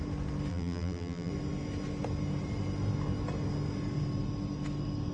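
Steady electrical hum with a faint background haze, and a couple of faint light ticks.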